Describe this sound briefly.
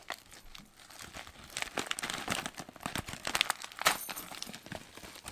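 Plastic MRE snack pouch of hot and spicy cheese crackers crinkling as it is handled, in irregular rustles with a few sharper crackles.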